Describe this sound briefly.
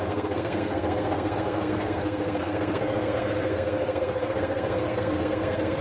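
An engine idling at a steady, unchanging pitch.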